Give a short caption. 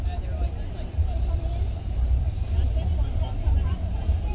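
Harbour background: a steady low rumble under faint, distant voices of people talking.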